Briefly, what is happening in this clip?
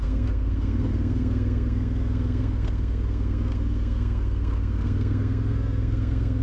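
KTM 1290 Super Adventure R's V-twin engine running steadily as the bike is ridden along a dirt trail. Its pitch dips and rises slightly a few times with the throttle, under a steady rushing noise.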